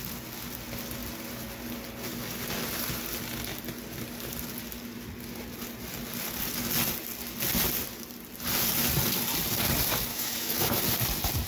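Plastic oven bag crinkling and rustling as it is handled and gathered shut, in irregular surges that grow louder from about six and a half seconds in.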